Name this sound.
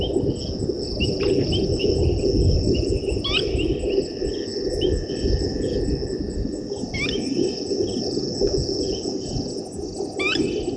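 birds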